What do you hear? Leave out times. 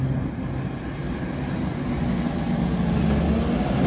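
Wheel loader's diesel engine working louder as it drives up and lifts its bucket.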